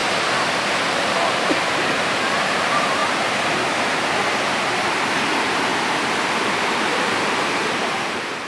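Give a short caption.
A rainforest waterfall cascading over boulders.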